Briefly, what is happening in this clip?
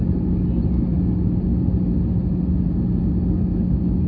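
Airbus A320 cabin noise in flight, heard from inside the cabin: a steady rumble.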